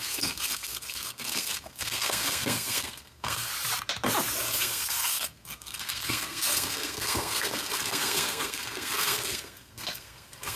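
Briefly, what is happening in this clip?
Thin plastic wrapping bag crinkling and rustling as hands pull it off an induction cooker, with a few short pauses.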